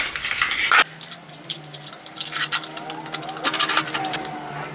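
Small hardware clattering as it is handled, then a cordless drill driving screws in two short runs, about two and a half and four seconds in.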